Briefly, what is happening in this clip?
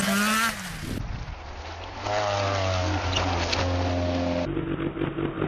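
Snowmobile engines revving hard and running at speed, the engine pitch rising and falling as the sleds are throttled up for jumps. The sound changes abruptly several times where separate clips are cut together.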